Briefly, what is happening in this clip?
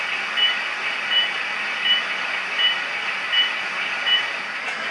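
HO scale model train's sound.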